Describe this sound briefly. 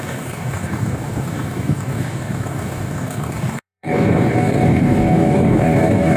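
Outboard motor of a small wooden river boat running, with a low rumble mixed with wind and water.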